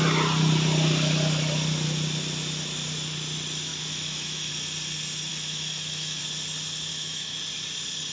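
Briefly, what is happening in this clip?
Steady high drone of insects in the forest, over a low steady hum.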